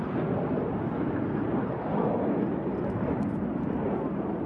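Steady jet-engine noise from the Blue Angels' F/A-18 Hornet jets flying in formation.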